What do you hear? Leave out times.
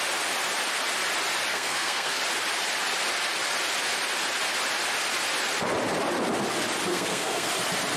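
Heavy tropical rain falling steadily on a road and vegetation, a constant hiss.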